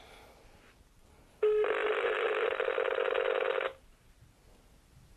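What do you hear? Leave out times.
Phone-line ringback tone heard through a smartphone's speaker.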